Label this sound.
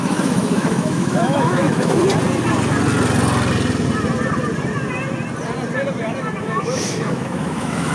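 motorcycle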